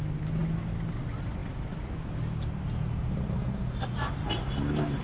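A motor vehicle running: a steady low engine hum with road noise.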